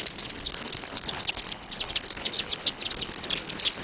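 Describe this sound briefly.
A crowd of hummingbirds at a feeder: rapid sharp chips and twitters over a constant, high, pulsing trill.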